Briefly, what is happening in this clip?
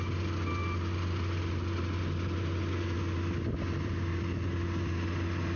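Laverda 3750 combine harvester running steadily under load while cutting wheat, its engine and threshing machinery humming throughout.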